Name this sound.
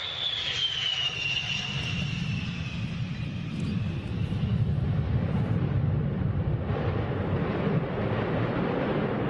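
jet aircraft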